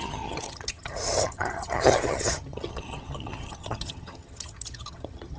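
A person chewing a mouthful of rice and buffalo meat curry, with irregular wet chewing and smacking sounds. Fingers mix rice on a steel plate alongside.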